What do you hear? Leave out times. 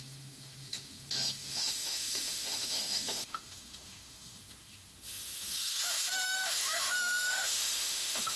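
Food frying and sizzling in a wok over a wood fire while it is stirred and scraped with a metal spatula.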